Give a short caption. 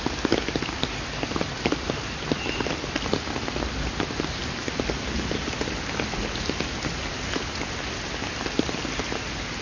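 Steady rain falling on leaves and wet paving: a dense patter of many separate drop hits.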